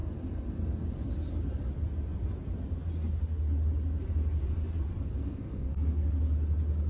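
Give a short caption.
Mercedes-Benz OH 1626 bus running along a winding road, a steady low engine and road rumble.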